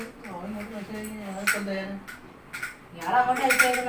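People talking, with a few light clicks or clinks scattered through the talk.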